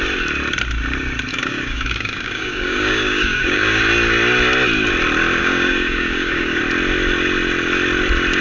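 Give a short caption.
A YX 140 pit bike's single-cylinder four-stroke engine running under load, its revs rising and falling repeatedly as it climbs a rough, rocky trail, with a few sharp knocks from the bike over the bumps.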